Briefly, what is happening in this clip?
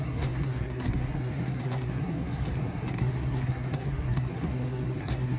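Hand carving tool cutting and scraping small shavings from a wooden walking stick: many short, irregular scraping clicks, over a steady low hum.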